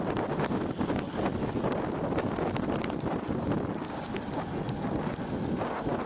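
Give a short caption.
Wind buffeting the microphone from a moving vehicle, a loud steady rush of air and road noise, with a rapid scatter of sharp rattling clicks.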